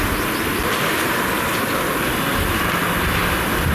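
Steady background noise, an even rumbling hiss with no distinct events.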